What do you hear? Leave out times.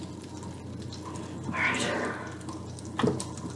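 Kitchen clatter.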